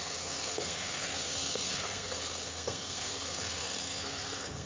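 Mutton, onions and green chilli paste sizzling steadily in hot oil in an aluminium pressure cooker, with a few faint taps. The sizzle drops off abruptly near the end.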